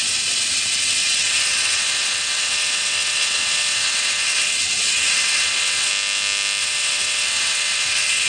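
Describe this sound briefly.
High-voltage discharge arcing through magnesium shavings: a steady high-pitched buzzing hiss.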